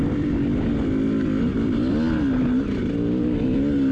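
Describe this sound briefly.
Single-cylinder two-stroke dirt bike engine of a 2001 Kawasaki KX250 being ridden on a trail, its pitch rising and falling again and again as the throttle is opened and closed through the gears.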